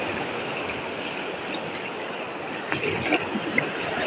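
Shallow surf washing around the feet, a steady rushing with a few small splashes about three seconds in.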